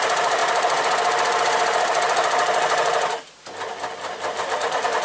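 Overlocker (serger) running at a steady fast stitching rate as it sews a seam through jacket fabric. It stops about three seconds in and starts again a moment later, somewhat quieter.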